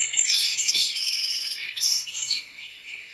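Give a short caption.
Dawn chorus of many birds chirping and singing over one another in early morning mist.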